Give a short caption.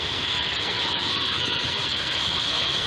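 Freight train of coal hopper cars rolling past: a steady rumble of wheels on rail with a continuous high hiss over it.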